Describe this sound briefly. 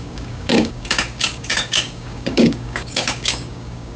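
Handheld stapler snapping staples through layers of fabric again and again, basting a cover panel in place.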